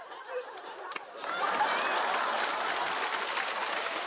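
Studio audience laughing lightly, then breaking into loud applause about one and a half seconds in.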